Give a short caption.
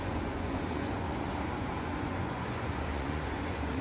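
Bucharest STB trams running along street track, their wheels rolling and clattering on the rails, mixed with passing road traffic.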